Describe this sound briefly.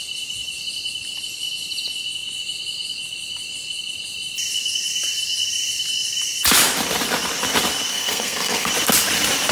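Crickets trilling steadily at night.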